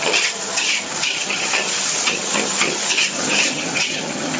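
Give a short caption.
Fried rice sizzling steadily in a hot wok, with a metal spatula scraping and clinking against the wok in several spells of stirring.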